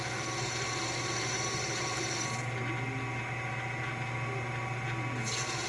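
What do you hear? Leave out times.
ShopTask lathe-mill combo running a CNC boring pass with an 8 mm boring bar inside a 7000-series aluminium billet: a steady motor and spindle hum.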